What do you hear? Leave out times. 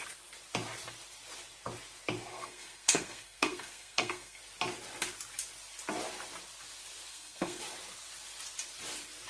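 A wooden spatula stirring and tossing pasta and seafood in a frying pan.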